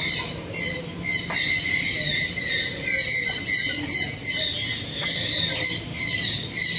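Insects trilling in a steady high-pitched chorus that swells and fades in uneven waves.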